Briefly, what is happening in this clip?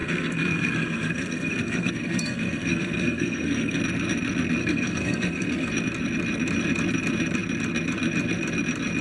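A.D. Vance No. 12 hand-cranked blacksmith drill press turning steadily as its bit cuts into metal, with a constant high whine.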